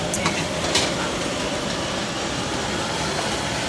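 Steady background din of a busy street market, with a couple of short crackles in the first second.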